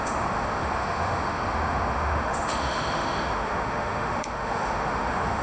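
Needle-nose pliers working a small fishing hook, with one sharp click about four and a half seconds in, over a steady outdoor hiss. A bird chirps twice.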